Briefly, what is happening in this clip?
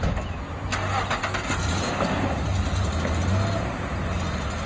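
Car engine running with a steady low hum.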